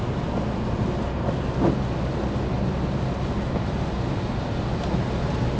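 Steady road and engine noise inside a Peugeot's cabin at motorway cruising speed, with tyres running on a wet road: an even rush over a low hum.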